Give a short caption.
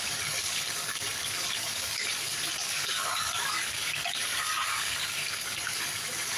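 Tomato-based chicken stew simmering in a pan.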